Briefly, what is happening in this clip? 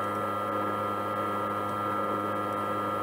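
Steady electrical hum made of several fixed tones, with no other sound.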